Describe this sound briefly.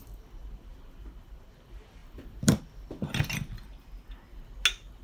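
Metal tools knocking and clinking on a Piaggio Si moped's two-stroke engine as its crankcase is worked apart.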